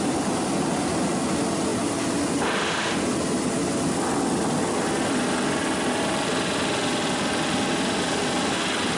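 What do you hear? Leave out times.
Steady industrial noise of ship-repair work under a hull: machinery running and metal being cut.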